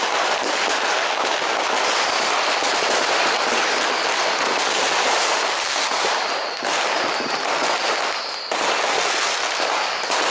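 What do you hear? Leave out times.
Many fireworks going off at once: a dense, continuous crackle of firecrackers and bangs, with a high whistle sounding on and off.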